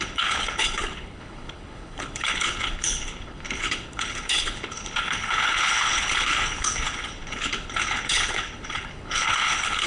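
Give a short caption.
Dillon SL900 shotgun-shell reloading press being cycled: repeated sharp metallic clicks, clacks and rattles from its mechanism as shells are loaded, in runs with short lulls.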